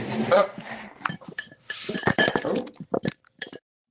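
Clinks, clicks and knocks of objects handled close to a phone microphone, with short stretches of rustling, thinning out near the end.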